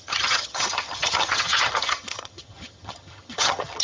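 A sheet of paper rustling and crinkling as it is handled, for about two seconds, then a shorter rustle near the end.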